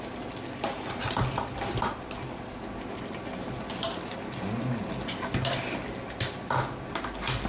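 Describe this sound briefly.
A utensil stirring crab pieces in coconut sauce in an aluminium pot: irregular clinks, knocks and scrapes against the pot and the crab shells, over a light sizzle from the simmering sauce.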